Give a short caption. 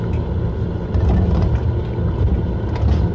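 Water being added to a pan of farfalle in cream sauce and stirred with a wooden spatula, over a steady low hum. A few knocks of the spatula against the pan.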